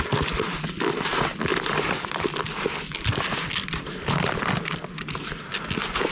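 Fishing groundbait and its packs being handled by hand: irregular crinkling and crunching, with a louder flurry about four seconds in.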